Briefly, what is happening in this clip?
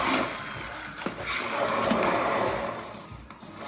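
Hand-held immersion (stick) blender running in a steel pot of cooked pumpkin soup, pureeing it smooth.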